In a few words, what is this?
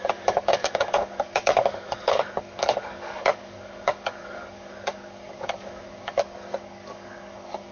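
clicks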